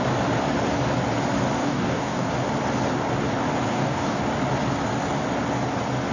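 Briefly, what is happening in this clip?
An airbrush spraying paint with a steady hiss, over a steady low hum.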